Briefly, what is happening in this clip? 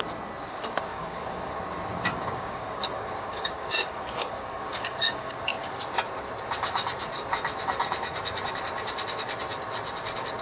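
Hand ratchet clicking as a loosened bolt is spun out of the front strut's lower mount: a few separate knocks of tools being handled first.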